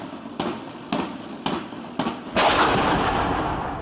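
Black-powder muzzle-loading cannon firing about two and a half seconds in: one loud blast that rings on and fades over more than a second. Before it, sharp regular knocks come about twice a second.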